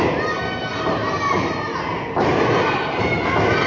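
A wrestler's strike landing on his opponent's body in the ring corner: one loud, sharp smack about two and a half seconds in, followed by a short echo. Crowd chatter and children's voices run underneath.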